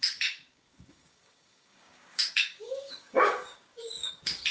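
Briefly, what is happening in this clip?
Dog barking in short, sharp barks with brief whines between.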